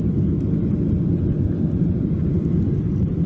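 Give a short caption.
Boeing 737 jet airliner's engines at takeoff power, heard from inside the passenger cabin as a steady, loud low rumble through the takeoff roll and liftoff.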